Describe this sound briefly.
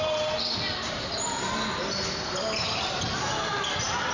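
Sounds of a basketball game on a hardwood indoor court: the ball bouncing and thudding on the floor, sneakers squeaking in short chirps several times, and players' voices calling out, all carrying the echo of a large hall.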